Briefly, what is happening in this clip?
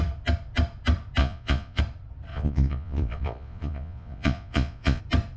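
Hammer blows driving a chisel against a stripped, seized bolt head to make it bite and get a grip.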